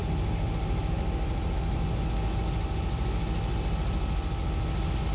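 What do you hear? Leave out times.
Helicopter cabin noise in flight: the rotor and engine make a loud, steady drone, with a thin steady whine above it.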